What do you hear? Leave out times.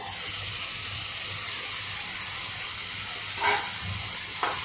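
Spice masala frying in oil in a non-stick pan.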